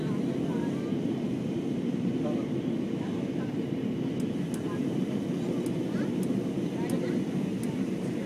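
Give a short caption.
Steady cabin noise of an Airbus A320 airliner in descent: an even, deep rush of airflow and jet engine noise heard from inside the passenger cabin.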